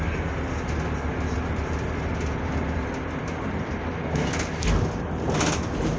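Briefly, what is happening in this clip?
Inside a Scania Citywide CNG city bus under way: its gas engine and ZF Ecolife automatic gearbox run with a low rumble under steady tyre and road noise, and faint whining tones glide in pitch.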